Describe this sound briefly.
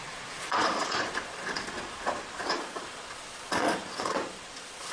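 Buttons being strung onto a needle and thread: irregular small clicks and rustles as the buttons knock together and the thread is pulled through their holes.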